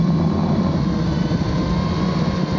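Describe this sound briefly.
DJI Phantom 1 quadcopter's electric motors and propellers running, heard from a camera mounted on the drone.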